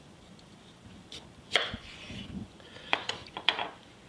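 A chef's knife slicing through a zucchini and knocking on a wooden cutting board. There are a few separate sharp knocks: the loudest comes nearly two seconds in, and a quick run of them comes near the end.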